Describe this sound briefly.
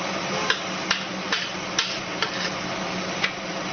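Kitchen handling noise.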